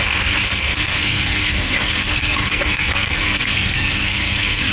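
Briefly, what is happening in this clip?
Fish shallow-frying in hot oil in a pan: a steady sizzle with frequent crackling pops.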